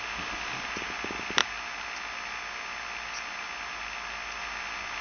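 Steady low hum and hiss of background room tone, with a short run of small clicks about a second in.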